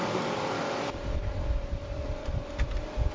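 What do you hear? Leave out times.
Noodle-factory machinery running: a steady hiss and hum.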